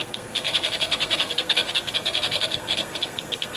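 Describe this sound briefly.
Small speaker of a homemade LM741/LM386 op-amp sniffer amplifier playing the signal picked up by its probe: a fast, regular train of buzzy clicks over a steady hum.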